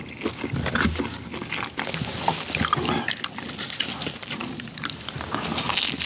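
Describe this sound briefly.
Close-miked crunching and chewing of BHC Bburinkle fried chicken, breast meat dipped in sauce, the crispy seasoned coating crackling between the teeth.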